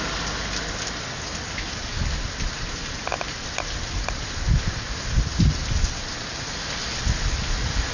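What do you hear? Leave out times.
Heavy rain falling steadily on grass, pavement and road, a continuous hiss.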